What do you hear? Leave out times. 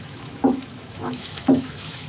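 Wooden spatula stirring chopped onion and tomato with spices in a non-stick frying pan.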